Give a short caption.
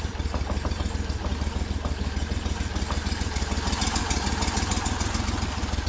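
Go-Devil surface-drive mud motor running steadily, pushing the boat along.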